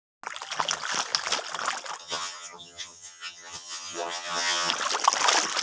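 A dense shoal of hybrid magur (walking catfish) churning at the pond surface: a continuous wash of water with many small splashes and slaps. It starts abruptly about half a second in.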